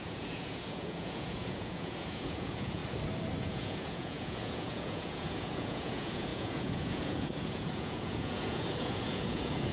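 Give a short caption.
R142 New York City subway train arriving on an elevated steel structure and pulling into the station, its rumble building steadily as it nears.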